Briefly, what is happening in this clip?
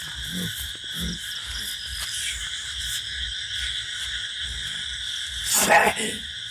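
Steady high-pitched chorus of night insects.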